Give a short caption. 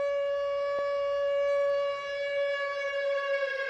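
Air-raid siren wailing.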